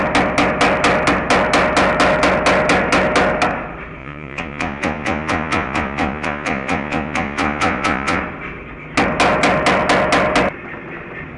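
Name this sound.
forging hammer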